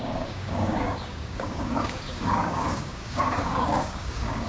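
A dog barking repeatedly, about six barks a little under a second apart.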